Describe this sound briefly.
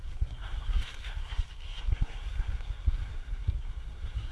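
Wind buffeting the microphone with a gusty low rumble, over small waves lapping at the sandy shore.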